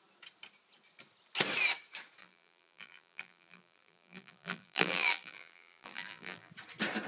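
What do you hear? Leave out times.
Construction work on wood-fibre wall sheathing panels.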